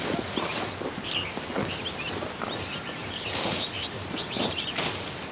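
A hoe striking grassy hillside ground in a sharp single stroke about four and a half seconds in, with a softer stroke just before the end. Faint bird chirps sound earlier.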